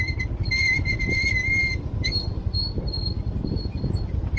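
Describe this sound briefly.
A vehicle riding over a rough dirt road: a low rumble with scattered knocks from the bumps, and a high, steady-pitched squeak from the vehicle that comes and goes in short stretches.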